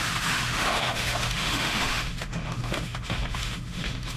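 Clear plastic sleeve crinkling and rustling as a diamond painting canvas is worked into it by hand. The rustling is busiest for the first two seconds or so, then turns into fainter scattered crackles and clicks.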